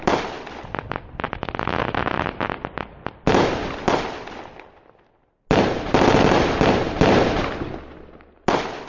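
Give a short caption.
Aerial fireworks display: rapid volleys of shell bursts and crackling, with sharp bangs coming in dense clusters separated by a few short breaks.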